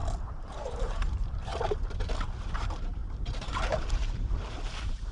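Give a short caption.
Hand ice auger drilling through wet late-season ice, its blades scraping and slush sloshing in the hole in repeated bursts, with heavy wind rumble on the microphone.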